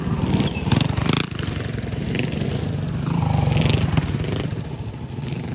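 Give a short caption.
Several mini bike engines running and revving, the engine sound rising and falling.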